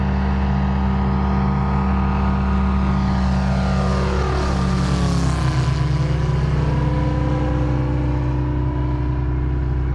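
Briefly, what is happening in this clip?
Moki 400 cc five-cylinder radial engine of a 60%-scale RC Bücker Jungmeister biplane running steadily in flight, heard from a camera on the airframe.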